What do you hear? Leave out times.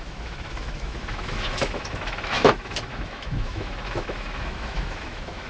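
Low rumble of wind and sea on a sailboat in heavy weather, heard from inside the cabin, with a few short knocks and rattles.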